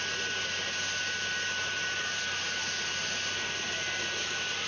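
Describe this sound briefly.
Live-steam ride-on miniature steam locomotive running.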